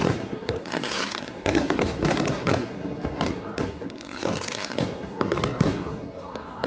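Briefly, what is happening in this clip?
Aerial fireworks going off in a dense, continuous run of bangs and crackles, with people's voices calling out over them.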